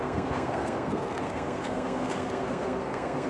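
Steady low hum of a 1,000-foot Great Lakes freighter's engines and machinery as its stern passes close by, under a broad rush of wind on the microphone and water.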